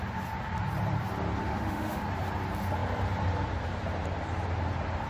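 Steady low rumble with the hum of honey bees buzzing around a brood frame lifted out of an open hive.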